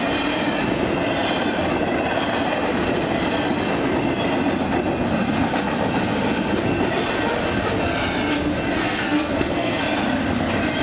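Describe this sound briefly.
Double-stack intermodal train's well cars rolling past at speed: a steady, loud rumble of steel wheels on the rails, with the clatter of wheels over the track joints.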